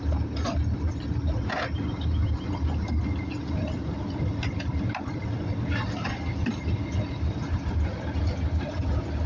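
Boat outboard motor running steadily, a low continuous drone, with a few light knocks over it.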